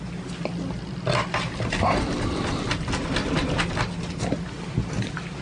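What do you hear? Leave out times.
Small clicks and taps of a mini Phillips screwdriver and gloved hands working a screw into a laptop's plastic bottom cover, over a faint low hum.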